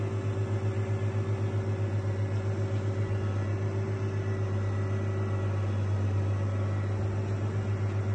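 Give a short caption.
Feed mixer wagon running while it unloads hay feed: a steady, unchanging low engine and machinery drone with a constant hum.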